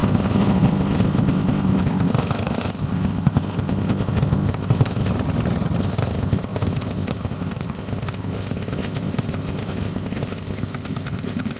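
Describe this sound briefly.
Minibike engine running steadily, with little change in level.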